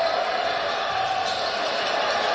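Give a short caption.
Noise of a packed gym crowd at a basketball game, with voices shouting over it and a basketball bouncing on the court.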